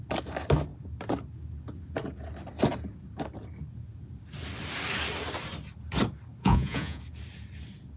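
Cardboard blaster boxes being set down on a stack: a series of light knocks and thunks, with a brief scrape of cardboard sliding on cardboard about four and a half seconds in.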